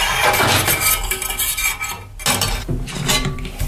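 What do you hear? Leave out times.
Thin steel wire handled against a wooden post, pulled through a hole in it and twisted tight by hand: irregular metallic scraping and clicking.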